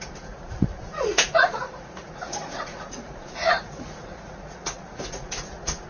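Scattered crunches and sharp clicks of people chewing a dry, crunchy fried lentil snack, with a dull thump about a second in and a few brief squeaky vocal noises.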